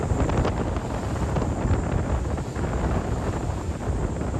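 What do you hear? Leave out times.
Wind buffeting the microphone aboard a moving ferry, over the boat's steady running noise.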